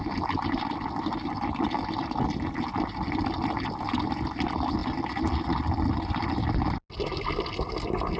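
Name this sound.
fountain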